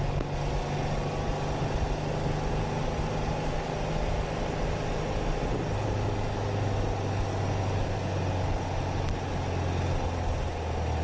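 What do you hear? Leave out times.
Porsche 914's 2.0-litre air-cooled flat-four engine running as the car drives, picked up behind the rear window, its pitch drifting up and down with speed. Wind and road noise run under it, along with a little static.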